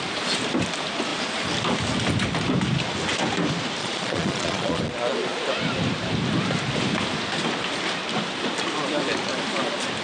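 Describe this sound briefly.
Wind buffeting the microphone as a low, uneven rumble, with scattered sharp clicks and knocks of boots and gear on a ship's steel deck.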